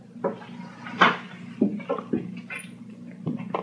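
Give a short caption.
A cat eating dry kibble from an automatic feeder's bowl: faint, irregular crunches and clicks of kibble against the bowl, over a steady low hum.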